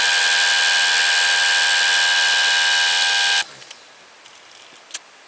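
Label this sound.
milling machine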